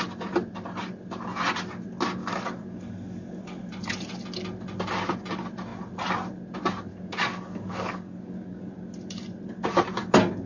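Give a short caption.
Shredded cooked chicken being dropped by hand into a stockpot of broth: soft wet squishes and drips with scattered light clicks and knocks.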